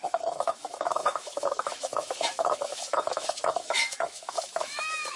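Coconut pieces being crushed and ground in a traditional granite stone grinder (aattukal), the stone pestle knocking and scraping against the stone basin in a rapid, uneven run of crunching strokes.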